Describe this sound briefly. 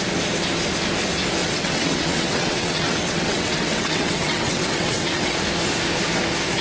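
Automatic continuous-motion cartoning machine with a bottle turntable running steadily: a dense, even mechanical clatter of many fine ticks over a steady hum.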